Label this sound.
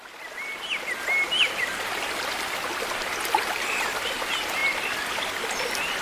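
stream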